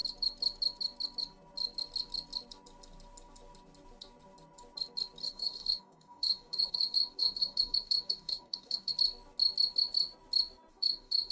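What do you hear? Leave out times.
Male European field crickets (Gryllus campestris) chirping.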